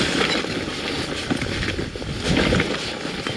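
Fully loaded touring bicycle rattling and bumping over a rough single trail, with irregular knocks and a low rumble, and wind on the microphone.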